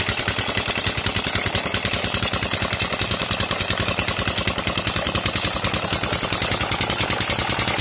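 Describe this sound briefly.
Old Petter diesel engine running at a steady speed, belt-driving a tube-well pump, with a fast, even knocking beat from its firing strokes.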